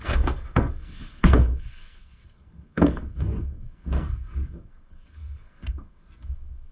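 Irregular series of about a dozen knocks and thunks, each with a short ring, the loudest a little under one and a half seconds in: metal parts being knocked about while a pedal is fitted to a homemade unicycle.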